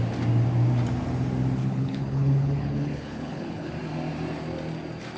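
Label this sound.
vehicle engine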